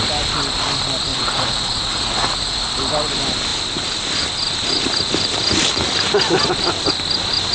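Crickets trilling steadily, one continuous high note. About halfway in, a second insect joins with a regular pulsing chirp, roughly four pulses a second.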